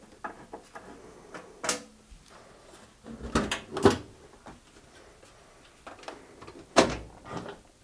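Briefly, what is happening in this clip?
Screwdriver undoing screws from a sheet-metal dishwasher base panel: scattered light clicks and small metallic knocks.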